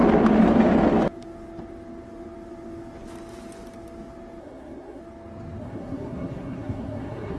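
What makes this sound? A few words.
model train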